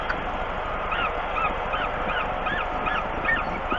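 Peregrine falcon calling: a run of short, arched notes that rise and fall, about two to three a second, starting about a second in, over a steady background hiss.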